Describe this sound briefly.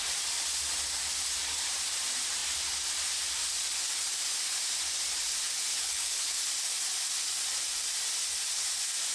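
Steam locomotive, a Baldwin 2-8-2, giving off a steady hiss of steam over a low rumble, with no exhaust beats.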